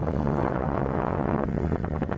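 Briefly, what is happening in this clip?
Motorcycle engine running steadily while being ridden.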